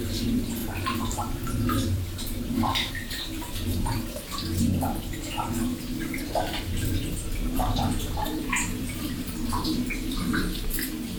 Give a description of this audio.
Descending a metal stairway to the entry of a drift to a former copper mine. The sound of the steps on the stairway and then the sound of dripping water that fills the floor of the entry level. Stolzemburg, alte Kupfermine, Eingang, Weg hinab auf einer Metalltreppe zum Eingang einer alten Kupfermine. Das Geräusch der Schritte auf den Stufen und dann von tropfendem Wasser, das den Boden am Eingangsniveau füllt. Stolzembourg, ancienne mine de cuivre, entrée, Descente d’un escalier métallique vers l’entrée d’une galerie de l’ancienne mine de cuivre. Le bruit des pas sur les marches puis le bruit de l’eau qui coule et s’accumule sur le sol au niveau de l’entrée.